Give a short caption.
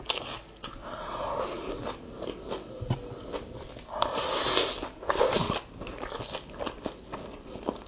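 Close-up eating sounds of instant noodles in chili oil: irregular slurping and chewing, with scattered small clicks and knocks from wooden utensils in the metal tray.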